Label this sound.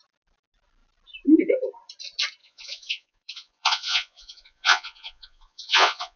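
card pack wrapper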